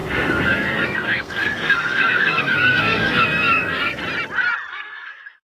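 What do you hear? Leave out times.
A flock of birds calling: a quick run of calls.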